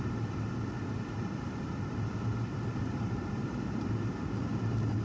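Steady low drone of a car's engine and road noise heard inside the cabin while driving along, with no other events.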